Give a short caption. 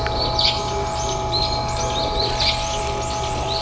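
Small birds chirping in quick clusters, over a steady faint hum.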